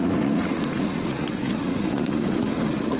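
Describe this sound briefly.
Low, uneven rumble of wind on the microphone aboard a small boat, with a few faint clicks.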